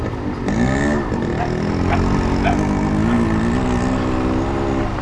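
KTM 390 Adventure's single-cylinder engine running as the bike is ridden. The engine revs up and back down about half a second in, then holds a steady note that climbs slowly.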